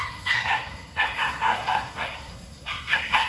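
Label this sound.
dog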